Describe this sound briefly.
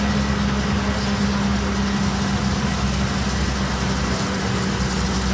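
A vehicle engine running steadily, with a constant low hum and rumble.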